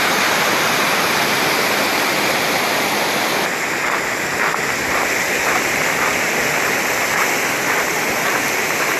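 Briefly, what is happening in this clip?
Steady rush of a shallow creek running over rocks.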